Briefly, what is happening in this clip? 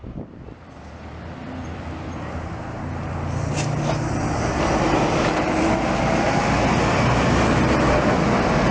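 A SEPTA New Flyer low-floor city bus pulling away.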